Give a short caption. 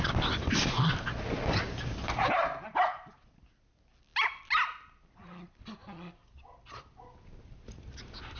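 Shetland sheepdog puppies play-fighting.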